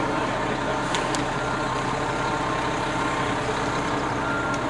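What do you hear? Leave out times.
Aerial ladder fire truck's engine running steadily while its backup alarm beeps at an even pace, a single repeated high tone, as the truck reverses slowly through a cone course.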